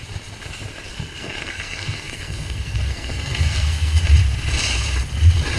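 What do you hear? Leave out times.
Snowboard sliding and scraping over packed snow in repeated swells, with wind buffeting the microphone.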